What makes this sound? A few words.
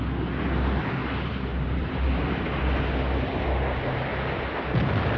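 jet aircraft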